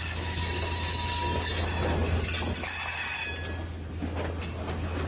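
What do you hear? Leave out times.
Loaded centerbeam lumber cars of a freight train rolling slowly past with a steady rumble and rolling noise.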